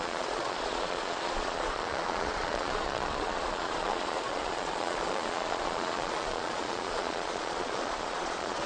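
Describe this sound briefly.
Small mountain creek running over a shallow rocky bed: a steady rush of moving water.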